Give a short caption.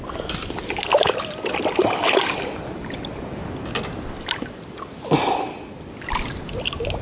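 A hooked carp thrashing and splashing in shallow water over rocks as it is grabbed by hand.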